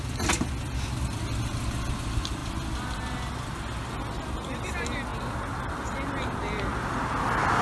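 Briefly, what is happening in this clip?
Steady low engine rumble of road traffic.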